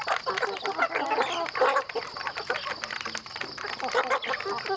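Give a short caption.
A flock of young chickens feeding at a plastic trough: many quick beak taps on the trough mixed with clucking calls.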